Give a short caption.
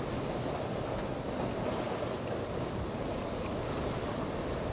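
Rough surf and choppy waves rushing, with wind on the microphone.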